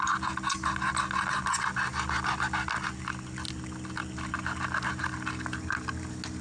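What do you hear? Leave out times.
Knife blade cutting and sawing into a thin plastic soda bottle: irregular crackling, crinkling and scraping of the plastic with sharp clicks and snaps. A steady low hum runs underneath.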